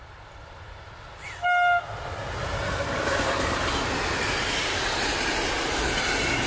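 EU07 electric locomotive sounds one short horn blast about one and a half seconds in, then comes past close by hauling a container train, with the steady loud noise of wheels and wagons on the rails.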